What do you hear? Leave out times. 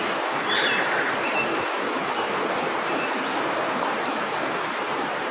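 Steady rush of a waterfall.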